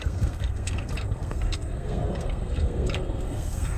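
Car interior road noise: a steady low rumble of the engine and tyres heard from inside the cabin while driving, with scattered light clicks and rattles. A lorry passes close alongside near the end.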